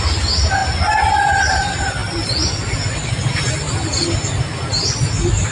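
A rooster crows once, one drawn-out call about half a second in, over short high chirps that repeat about once a second and a low rumble.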